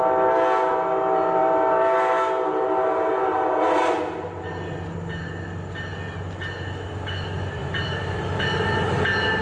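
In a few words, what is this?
passenger train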